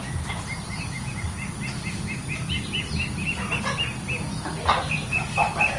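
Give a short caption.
Outdoor ambience with a bird chirping rapidly and repeatedly at one high pitch, a few sharp clicks, and a steady low background hum.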